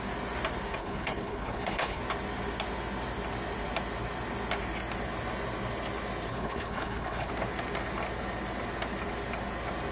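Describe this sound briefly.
Scattered clicks and knocks of a screwdriver and the plastic casing parts of an HP Officejet 7612 inkjet printer as its screws are taken out, over a steady mechanical hum.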